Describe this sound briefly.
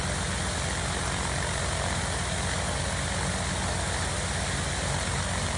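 Antonov An-2's nine-cylinder radial piston engine running steadily at idle, its propeller turning, while it warms up after a cold start.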